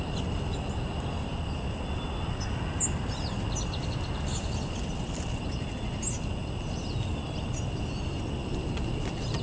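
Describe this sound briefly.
Small songbirds calling outdoors.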